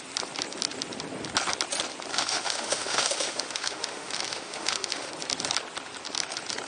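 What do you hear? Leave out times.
Wind and road rattle while cycling: a steady crackling noise full of small clicks, swelling now and then.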